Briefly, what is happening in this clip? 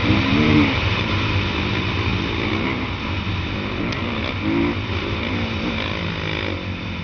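Dirt bike engine running hard over sand, its pitch rising and falling again and again as the throttle is opened and closed, over a steady rushing noise.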